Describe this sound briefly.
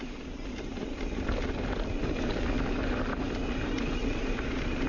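Mountain bike riding dirt singletrack: tyres rolling and rattling over the trail with wind noise on the camera microphone.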